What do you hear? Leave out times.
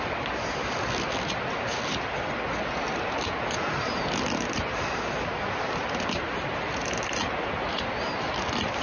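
Morakniv carbon-steel carving knife taking small detail cuts on a dry pear-wood fork: faint, irregular clicks and scrapes of the blade shaving the wood, over a steady low hiss.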